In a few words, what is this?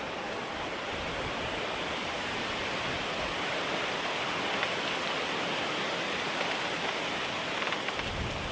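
wind in leaves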